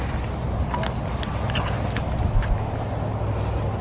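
Wind rumbling on a handheld microphone outdoors, with a few faint clicks in the middle.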